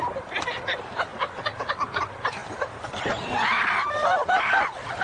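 A person laughing in a high voice, while a canoe tips over with a man climbing into it.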